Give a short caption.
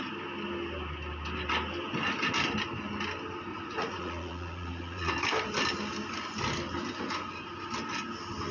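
Doosan DX140 wheeled excavator's diesel engine running under varying load, louder in spells as the hydraulics work. The bucket digging a trench in soil makes repeated sharp clanks and knocks.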